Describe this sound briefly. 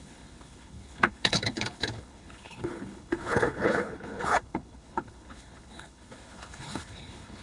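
Rustling and scraping close to the microphone, as the camera is handled, over a low steady outdoor rumble.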